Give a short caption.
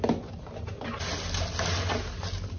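Bubble wrap and plastic parcel packaging rustling and crinkling as it is cut open and pulled apart, with several sharp crackles.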